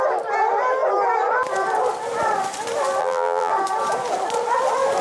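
A pack of hounds baying and howling, several dogs at once without a break. From about one and a half seconds in, leaves and twigs swish and crackle close by as the brush is pushed through.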